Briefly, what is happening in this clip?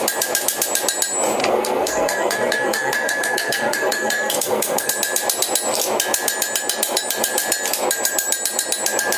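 Hand hammer striking a red-hot flat steel strap on an anvil: rapid blows in runs with short pauses, the anvil ringing through each run, as the strap is bent on edge.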